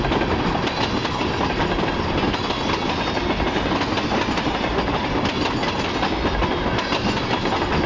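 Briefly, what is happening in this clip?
Freight train of tank cars rolling past close by: a steady rolling noise of steel wheels on rail, with repeated clicks and clacks from the passing cars.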